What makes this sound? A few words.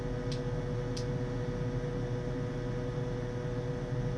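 hum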